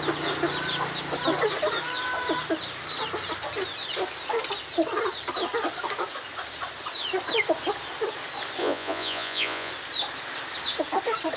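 Country chickens clucking as they forage, with many short, high, falling chirps throughout and one drawn-out call about a second in.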